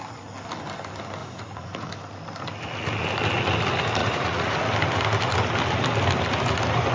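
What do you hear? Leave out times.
Hornby OO gauge Class 3F 'Jinty' tank engine model, fitted with a replacement motor, running with a train of coaches: a steady motor whir with wheels clicking and rattling over the track.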